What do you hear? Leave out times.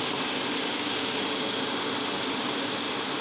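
Flour-coated chicken pieces deep-frying in hot oil: a steady sizzle and bubbling, with a few faint clicks.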